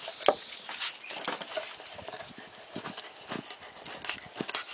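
Labrador puppy gnawing a raw meaty bone: irregular clicks and knocks of teeth on bone and of the bone against the paving, the loudest about half a second in.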